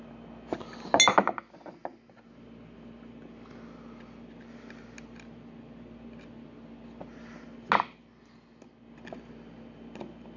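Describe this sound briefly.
Clicks and clinks of a screwdriver and small metal screws on a six-push-button air-conditioner selector switch being put back together on a wooden top.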